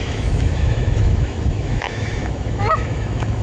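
Canada goose honking: two short, loud honks, one at the very start and another about two and a half seconds in, with a fainter call between them.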